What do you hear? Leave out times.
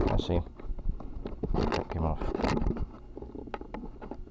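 Hands working clear plastic tubing onto brass barbed fittings of a jet pump's pressure-switch line: scattered knocks, clicks and scrapes in several clusters, over a steady low hum.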